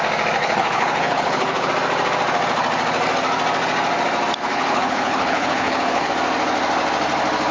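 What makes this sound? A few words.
motorcycle engine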